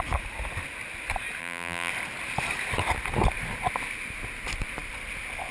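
Whitewater rapids rushing steadily around an inflatable raft, with irregular sharp knocks and splashes, the loudest just after the start and about three seconds in.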